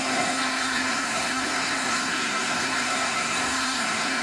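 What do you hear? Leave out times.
Handheld craft heat gun blowing steadily with a motor hum as it dries wet stain on a painted card.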